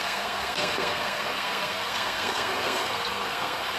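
Steady, even whooshing noise with one sharp click about three-quarters of a second in.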